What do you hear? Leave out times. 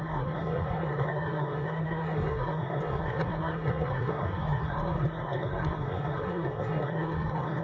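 CFMoto ATV engine running at a steady cruising speed, a loud even drone whose pitch holds steady throughout.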